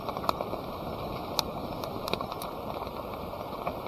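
Food crackling as it roasts over a flame, with scattered sharp pops over a steady low rushing hiss.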